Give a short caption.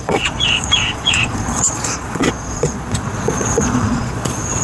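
Close eating sounds, with sharp clicks and crackles of fingers working food out of a banana-leaf wrapper, and chewing. Behind them an insect chirps steadily in a high pulsing rhythm, and three short rapid trills come and go.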